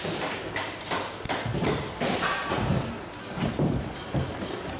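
Irregular knocks, clicks and short scrapes of an office-chair seat's plastic mechanism and backrest bracket being handled and shifted on a workbench.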